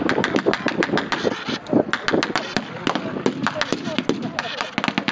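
Scattered blank rifle fire from a line of bolt-action rifles: many sharp shots at irregular intervals, several a second at times, with voices in the background.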